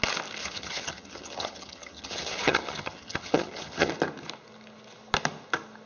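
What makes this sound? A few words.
plastic wrap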